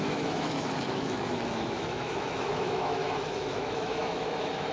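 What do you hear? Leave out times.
A field of super late model stock cars running laps on a short oval. Their V8 engines rise and fall in pitch over and over as the cars power out of the turns and pass by.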